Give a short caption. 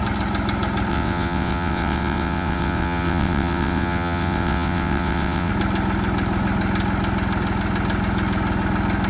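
TAFE 45 DI tractor's diesel engine running steadily with an even, rapid beat as it pulls a plough through the soil.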